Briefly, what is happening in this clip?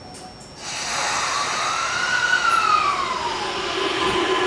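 Mitsubishi IGBT-VVVF inverter and traction motors of a JR East E231-800 series electric train accelerating, the 'obake inverter' whine. Under a steady tone.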